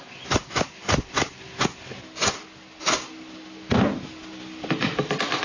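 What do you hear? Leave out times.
Pneumatic nail gun firing nails into wooden slats.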